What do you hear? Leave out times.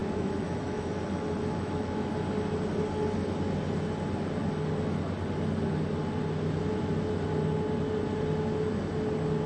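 Boeing 787-8 airliner's Rolls-Royce Trent 1000 turbofans running at taxi power as it rolls past. The engines give a steady rumble with a few held tones.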